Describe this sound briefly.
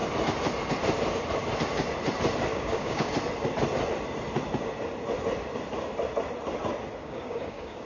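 Long rake of Indian Railways ICF sleeper coaches passing at speed: a steady rumble with the continuous clatter of wheels over rail joints.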